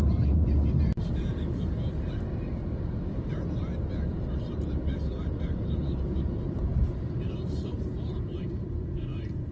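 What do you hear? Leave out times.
Car road noise heard from inside the cabin.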